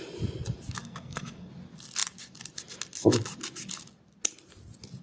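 Scissors snipping across the top of a foil Pokémon booster pack wrapper, a run of sharp crackling snips with the foil crinkling, loudest two to three seconds in, then tapering off with a last click.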